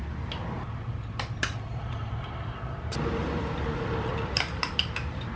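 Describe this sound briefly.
Metal clinks and light knocks of Vitara pistons, steel wrist pins and Speed Factory connecting rods being handled and fitted together by hand, as scattered sharp clicks.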